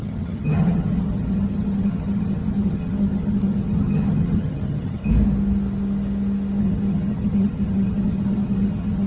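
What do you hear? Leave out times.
Stepper motors of a Thunder Nova CO2 laser cutter whining as the laser head and gantry are jogged with the arrow buttons to check the axes: three short higher-pitched moves early on.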